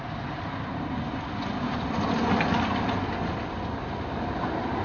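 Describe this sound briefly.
Vehicle noise swelling as something drives past.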